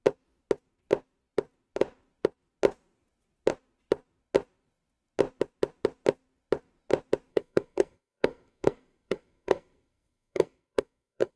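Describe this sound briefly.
Drum rhythm exercise tapped out with two sticks on a folder used as a practice pad.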